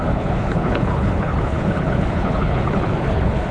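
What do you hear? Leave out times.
Steady low rumble of a river cruise ship under way, with wind on the microphone.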